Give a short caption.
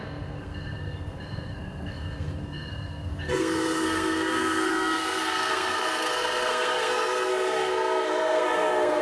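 Air horn of an approaching VRE commuter train's diesel locomotive, sounding several notes at once.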